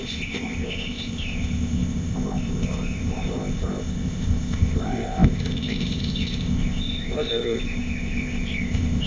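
Small birds chirping in short repeated calls over a steady low hum, with a few brief muffled bits of a man's voice.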